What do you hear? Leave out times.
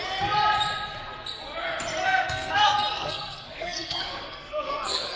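Basketball game sound in a large gymnasium: players', coaches' and spectators' voices calling out and echoing in the hall, with a basketball bouncing on the hardwood court.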